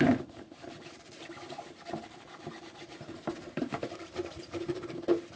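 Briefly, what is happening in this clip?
A wet cloth scrubbing a yellowed plastic Mitsubishi coolant reservoir by hand in a plastic basin: irregular rubbing and scraping, with a few louder knocks.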